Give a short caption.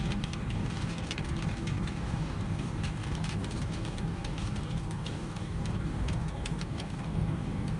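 Farm harvest machinery running steadily: a constant engine hum under an even rushing noise.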